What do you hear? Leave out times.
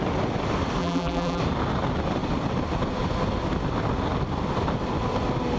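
Heavy, steady wind noise over the microphone of a camera mounted on a sport motorcycle at track speed. The engine's note sounds faintly underneath, its pitch drifting slowly up and down with the throttle.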